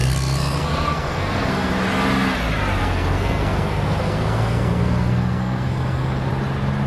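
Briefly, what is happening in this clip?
Vehicle engine and tyre-on-road noise heard from inside the cab on a highway.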